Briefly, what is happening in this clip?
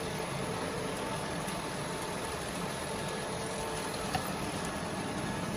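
Sealpac 610 automatic traysealer running.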